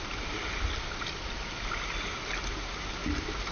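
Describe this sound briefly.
Sea kayak being paddled on calm water: faint, irregular splashes and drips of the paddle strokes and water lapping at the hull, over a steady low rumble.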